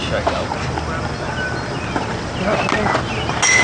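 A pitched baseball arriving: two small clicks, then one loud, sharp impact with a brief metallic ring near the end. Faint spectator voices underneath.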